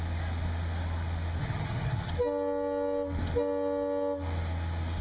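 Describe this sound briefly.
A steady low motor hum.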